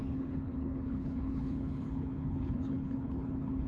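A steady low mechanical hum at one pitch, over a faint low rumble.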